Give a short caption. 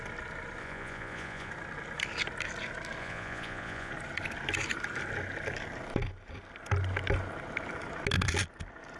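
Muffled underwater sound from a GoPro housing on a fishing line: a steady hum that wavers slowly in pitch, with many sharp knocks and clicks scattered through it, coming in clusters.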